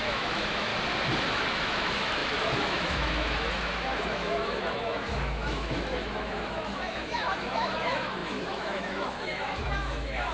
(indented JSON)
{
  "title": "拱天宮, 苗栗縣通霄鎮 - people crowded in the alley",
  "date": "2017-03-09 13:20:00",
  "description": "In the temple, people crowded in the alley",
  "latitude": "24.57",
  "longitude": "120.71",
  "altitude": "7",
  "timezone": "Asia/Taipei"
}